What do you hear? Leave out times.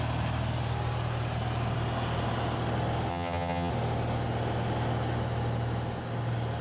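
Cabin drone of a 1961 Cessna 172B in cruise flight: its Continental O-300 six-cylinder engine and propeller running steadily under a constant rush of airflow.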